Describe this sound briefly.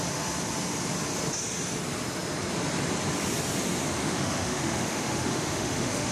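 Automatic sheet-fed film laminating machine running: a loud, steady mechanical drone with air hiss.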